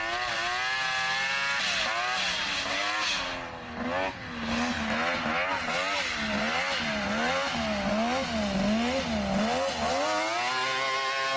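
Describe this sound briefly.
Two-stroke engine of a track-converted Can-Am Maverick X3 side-by-side under way.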